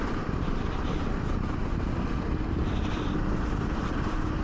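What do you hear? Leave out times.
Motorcycle on the move at road speed: a steady, dense rush of engine, tyre and wind noise with no letup.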